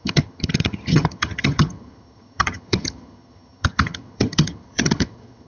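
Typing on a computer keyboard: sharp key clicks in several quick bursts with short pauses between them.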